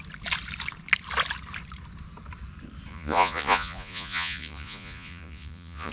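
Wet mud squelching and sucking around rubber boots, with water sloshing, as a person wades knee-deep through a tidal mudflat. It comes in irregular bursts with each step, over a steady low rumble.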